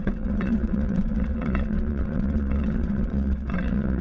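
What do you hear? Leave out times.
Steady rumble of a bicycle rolling on asphalt, picked up by a camera mounted on the bike: tyre and road noise with wind on the microphone, and frequent small rattles and clicks from bumps.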